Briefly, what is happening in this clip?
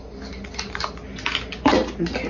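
Light clicks and rustles of small items being handled close to the microphone, quickening after a quiet start.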